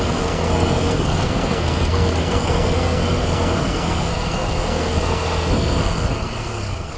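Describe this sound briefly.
Motorcycle engine running while riding, with wind and road noise.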